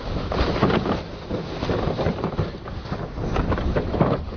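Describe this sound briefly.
Black plastic trash bags and clear plastic ornament containers rustling, crinkling and knocking as they are rummaged through and shifted by hand.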